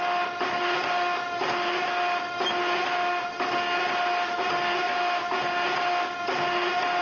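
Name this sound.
forging press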